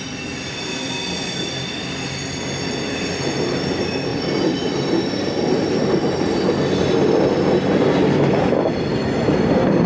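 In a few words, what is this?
electric train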